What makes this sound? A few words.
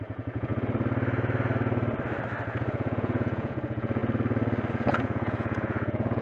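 ATV engine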